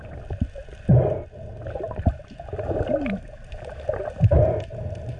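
Underwater sound as heard through a diver's camera housing: gurgling, moving water with dull low thuds every second or two and a few short wavering pitch sweeps.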